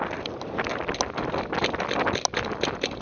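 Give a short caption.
Paintball markers firing in rapid strings of sharp pops, several bursts with short gaps between them.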